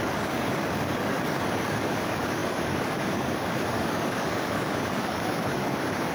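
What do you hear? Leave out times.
Flood-swollen river rushing over rocks and rapids: a steady, unbroken rush of muddy floodwater.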